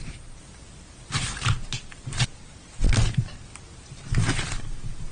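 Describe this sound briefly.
Slime being stretched, pulled apart and pressed by hand, crackling and popping in quick runs of sharp clicks with sparser pops between.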